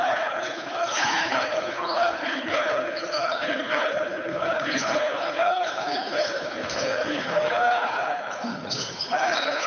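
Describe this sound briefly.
Live basketball game sound in a gym: the ball bouncing on the hardwood court among players' and benches' untranscribed shouts, all echoing in the large hall.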